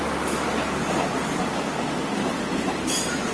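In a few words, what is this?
train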